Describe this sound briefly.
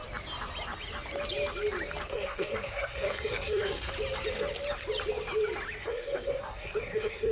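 Nature ambience.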